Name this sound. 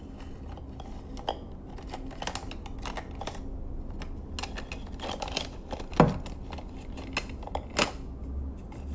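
tapping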